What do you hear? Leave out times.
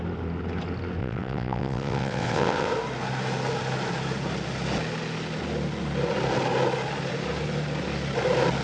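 Fire truck engine running steadily.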